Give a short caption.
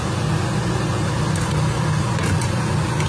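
Steel pot of mussels shaken on the hob with its lid held down.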